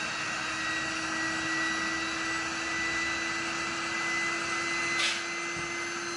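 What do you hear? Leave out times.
Handheld electric air pump running steadily as it blows air into an inflatable pool, a steady hum with a rush of air and a few knocks from handling.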